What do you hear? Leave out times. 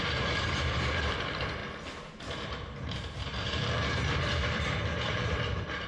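Metal floor jack being rolled across a concrete floor by its long handle, its wheels and frame rattling in two long pushes.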